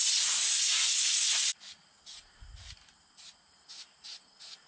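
Compressed air blasting from an air-hose nozzle to blow sawdust off a freshly carved wooden sign: a loud, steady hiss for about two seconds that cuts off sharply. A few faint taps follow.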